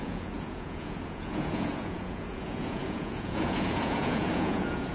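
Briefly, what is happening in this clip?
Road traffic passing steadily on a highway.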